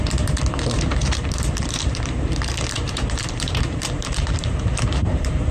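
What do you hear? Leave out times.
Thin plastic wrapping of a new smartphone crinkling and crackling as hands slide the phone out of its sleeve and peel the protective film off, a dense run of quick irregular crackles.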